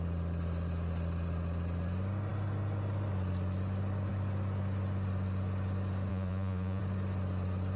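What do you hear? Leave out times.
Volvo EC220E excavator's diesel engine running at steady working throttle.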